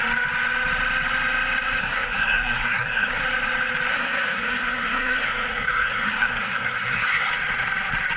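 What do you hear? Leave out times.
Arrma Kraton V3 RC truck's brushless motor and drivetrain whining on a 6S battery, heard up close from a camera mounted on the truck, with tyre and road noise underneath.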